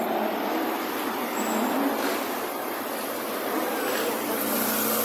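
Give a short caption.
American cars driving past in street traffic, their engines rising and falling in pitch as they pull away.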